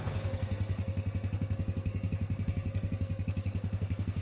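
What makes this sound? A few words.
motorcycle engine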